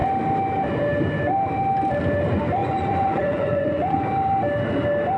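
Level crossing warning alarm sounding a steady two-tone signal, alternating a higher and a lower tone about every half second, over the noise of a KRL commuter electric train running past through the crossing.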